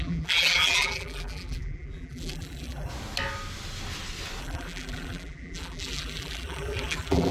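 Light scraping and clinking of a metal ruler, square and marker against a steel plate as lines are marked out, with a louder scrape about half a second in and a sharp click a little past the middle. Near the end an engine starts up and runs steadily.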